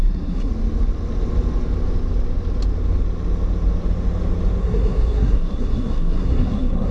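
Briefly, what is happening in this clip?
Inside the cab of a truck on Rockwell 2.5-ton military axles while driving: a heavy low rumble and drivetrain drone with the chatter noise from the Rockwell running gear.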